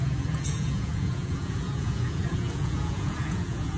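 Steady low engine rumble that runs on without change.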